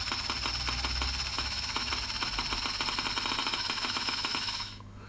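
3Shape TRIOS intraoral scanner running while it scans inside the mouth: a steady high whine with rapid fine ticking, which cuts off suddenly about five seconds in as the scan is stopped.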